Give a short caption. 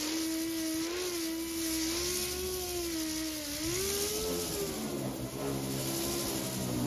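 Air-powered orbital sander (a 'mud hog') with 80-grit paper running against a steel trunk lid: a steady whine over hissing exhaust air, its pitch dipping and wavering as the pad is pressed and moved across the paint.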